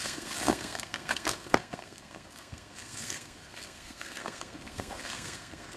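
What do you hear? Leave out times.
Fabric of an uninflated air mattress rustling and crinkling as it is unfolded and spread out by hand.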